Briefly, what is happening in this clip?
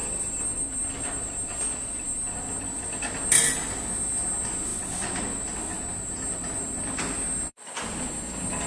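Sheet-metal plate leveling machine running, its rollers and drive giving a steady mechanical rumble under a constant high-pitched whine.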